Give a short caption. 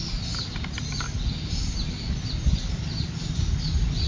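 Birds chirping over and over outdoors.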